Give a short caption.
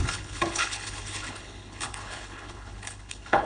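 Knife cutting through a baked filo cheese pie in a metal baking tray: a run of dry crackles from the crisp filo layers and clicks of the blade against the tray.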